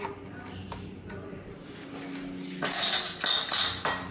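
Small metal objects clinking and rattling together for about a second, a little over two and a half seconds in, after a few light clicks.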